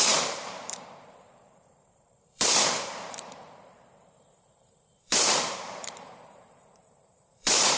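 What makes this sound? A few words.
revolver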